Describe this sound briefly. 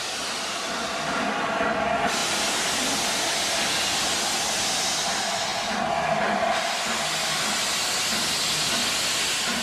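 LNER A4 Pacific steam locomotive No. 60009 getting under way slowly.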